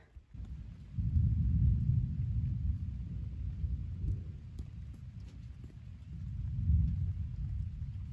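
Low rumble of distant thunder, swelling about a second in and again near the end.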